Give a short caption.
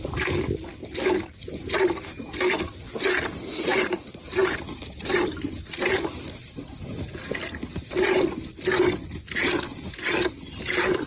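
Hand-milking a Jersey cow.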